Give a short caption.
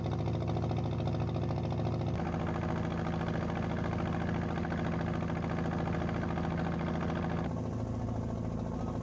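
Boat engine running steadily with a low, even hum.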